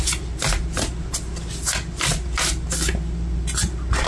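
A deck of large oracle cards being shuffled by hand: faint, irregular flicks and slaps of card against card.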